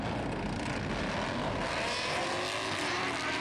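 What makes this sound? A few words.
motorcycle engine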